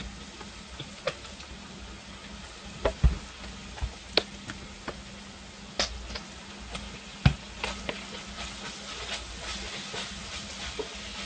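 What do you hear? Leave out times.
Ground beef frying in a skillet, with scattered knocks and clacks as bottles and utensils are handled on a wooden counter.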